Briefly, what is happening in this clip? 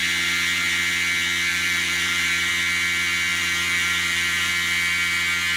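Tormach PCNC 1100 CNC mill cutting aluminium with an end mill: the spindle and cut make a steady, loud machining sound with a high ringing tone.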